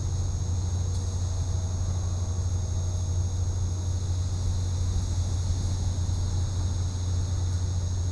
Station North Mews, Baltimore, MD, USA - Bug light
There is an electric bug light that killed a couple bugs during the recording, with cars and other sounds in the back.